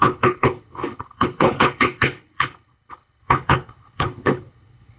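Knife blade tapping and chipping at brittle, cracking epoxy on an old paper capacitor: a quick run of sharp clicks, another cluster about one and a half seconds in, then a few single knocks near the end.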